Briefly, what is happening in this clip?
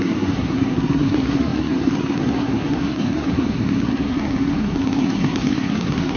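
Motorboat engine running steadily underway, a constant drone with a low rumble.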